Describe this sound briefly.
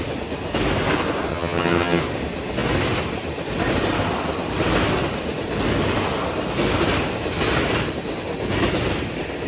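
Freight train cars rolling past close by, steel wheels clattering over the rail joints in a steady, even rhythm over a continuous rumble.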